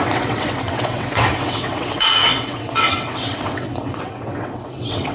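Metal spatula clanking and scraping against a metal wok while stirring chicken into vegetables and a little broth: a few sharp clanks, the loudest about two seconds in, with a short ring.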